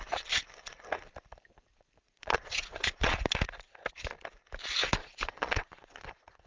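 Snow scraping and crunching against the GoPro housing at very close range, in irregular bursts with sharp crackles. There is a short lull about one and a half seconds in.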